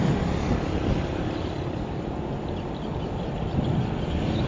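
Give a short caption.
Steady low drone of motorboat and barge engines running on the river.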